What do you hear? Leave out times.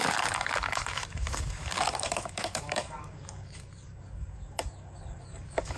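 A cat gives one short meow.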